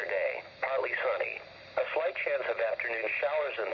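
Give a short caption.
Speech only: a weather radio's announcer voice reading the local forecast, heard through the radio's small speaker.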